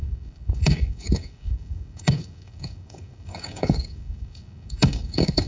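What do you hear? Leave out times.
Sharp single knocks of a tool striking wood, about half a dozen at irregular intervals.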